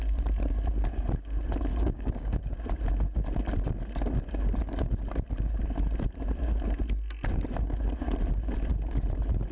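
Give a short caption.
Loud, continuous wind buffeting on the microphone mixed with rattling and jolting from a camera riding fast down a rough dirt trail, most likely mounted on a mountain bike. There is no engine sound.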